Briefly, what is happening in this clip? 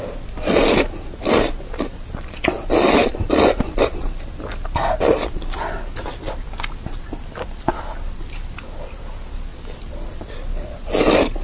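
Close-up eating sounds of noodle soup: several short, loud slurps of noodles and broth in clusters, the last a sip from a spoon, with quieter chewing in between.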